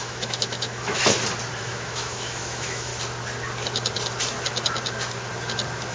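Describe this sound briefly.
Cat's claws ticking on a hardwood floor in quick runs of clicks as it scampers after a laser dot, over a steady low electrical hum.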